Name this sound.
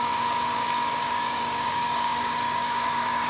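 air compressor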